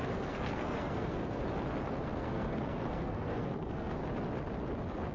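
Strong wind buffeting the microphone: a loud, steady rumbling noise with no speech.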